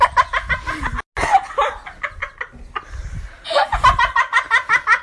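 A person laughing hard in quick, repeated 'ha' sounds; the sound cuts out abruptly for a moment about a second in, and the rapid laughing picks up again near the end.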